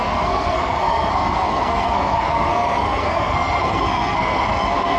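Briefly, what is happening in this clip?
Steady running noise inside a Kawasaki–CSR Qingdao Sifang C151B metro car moving along the line.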